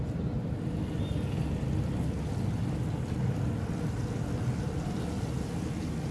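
Red-marinated meat skewers deep-frying in a wok of hot oil, with the oil sizzling and bubbling over a steady low rumble. There is a brief click just after the start, as a skewer goes in.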